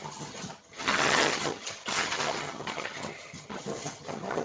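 Cardboard shipping box being opened by hand: rustling and scraping of cardboard and packing, with a longer scraping noise lasting about a second, starting about half a second in.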